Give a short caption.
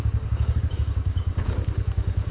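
TVS Ntorq 125 scooter's single-cylinder engine running steadily at low speed while being ridden, with a fast, even throb.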